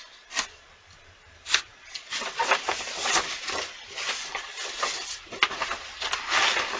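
A large sheet of lining paper rustling and crackling as it is unrolled and smoothed flat on a board by hand, with sharp paper crackles about a half and one and a half seconds in.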